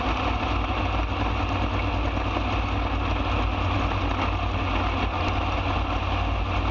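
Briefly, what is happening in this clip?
A 305 sprint car's small-block V8 engine, loud and heard from the open cockpit at speed.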